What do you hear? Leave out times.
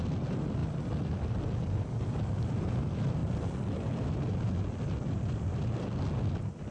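Storm surf: rough sea surging and breaking over rocks along a jetty, with strong wind buffeting the microphone as a steady low rumble.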